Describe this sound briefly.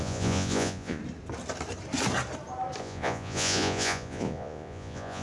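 A cardboard shipping box and the plastic supplement tubs packed in it being handled, heard as irregular rustles, scrapes and light knocks.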